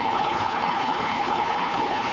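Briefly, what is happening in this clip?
Small bench metal lathe running steadily with a constant whine from its motor and gearing, the tool turning a taper on a hot-rolled mild steel bar while the cross slide is fed in by hand.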